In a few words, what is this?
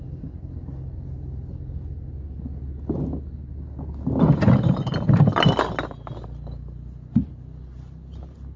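bricks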